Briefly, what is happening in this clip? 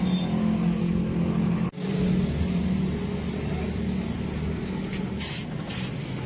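A steady, loud, low machine hum.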